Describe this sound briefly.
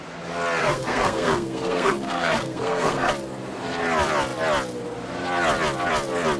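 NASCAR Cup cars' V8 engines racing past in a pack.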